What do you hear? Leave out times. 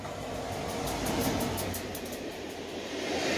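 A passenger train passing at speed.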